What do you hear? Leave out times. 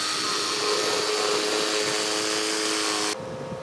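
Electric drill boring a starter hole into a pine board, running in short, broken bursts with quick spin-ups.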